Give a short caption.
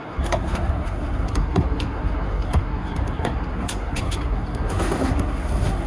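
A few irregular, sharp metallic clinks of a come-along hook and tow-strap hardware being attached at the rear of a stuck SUV, over a low steady rumble.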